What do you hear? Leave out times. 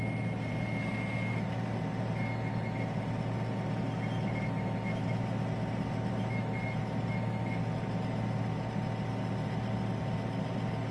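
Kubota U25 mini excavator's diesel engine running steadily under load, driving the hydraulic drive head that screws a helical pier into the ground. An intermittent high-pitched beeping tone comes and goes irregularly over the first two-thirds.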